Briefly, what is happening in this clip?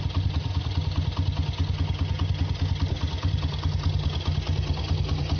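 Honda CB's single-cylinder four-stroke engine idling steadily, heard close up at the cylinder head. This is a test run after its cam chain tensioner has been fixed to cure the rattle of a slack cam chain.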